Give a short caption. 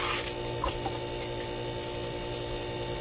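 An overripe banana being peeled and broken apart by hand: soft squishy tearing with a few light clicks and a rustle, over a steady background hum.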